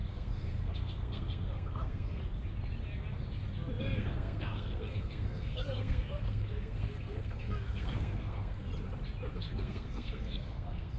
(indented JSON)
{
  "title": "Yuan Ze University, Neili - Standing under a tree",
  "date": "2013-12-09 16:06:00",
  "description": "Birds singing, Voice conversations between students, Traffic Sound, Binaural recording, Zoom H6+ Soundman OKM II",
  "latitude": "24.97",
  "longitude": "121.27",
  "altitude": "115",
  "timezone": "Asia/Taipei"
}